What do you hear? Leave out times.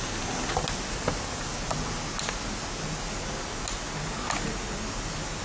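Sparse sharp clicks and taps, about seven at irregular intervals, over a faint steady hiss.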